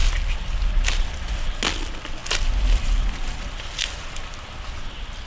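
Chili pepper stems snapping as the peppers are picked off the plant by hand: about six short, sharp snaps at irregular gaps.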